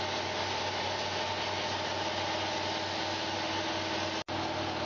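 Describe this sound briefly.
A steady mechanical hum of several held tones, like a motor or engine running evenly.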